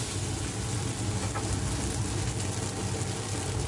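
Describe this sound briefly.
Strips of celery, pork and tofu sizzling in a hot wok as they are stir-fried with a wooden spatula, with light scrapes and taps.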